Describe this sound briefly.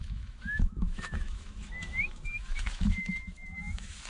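Footsteps and rustling through dry grass and loose stones, with a low rumble of wind on the microphone.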